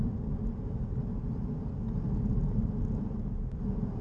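Wind rumbling over the microphone of a body-mounted action camera on a moving bicycle: a steady, low, buffeting noise.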